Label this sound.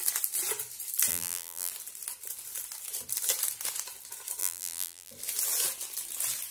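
plastic wrap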